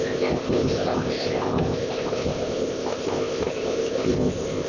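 Water taxi's engine running steadily under way, a constant drone.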